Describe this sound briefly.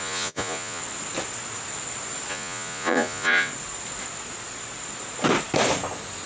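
A hammer tapping the green end cover of a 10 kW generator onto its housing to seat it.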